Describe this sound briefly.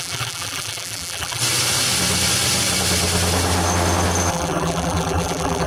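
Atlas lathe running, a carbide insert facing a cast iron engine cylinder casting, with the cut chattering.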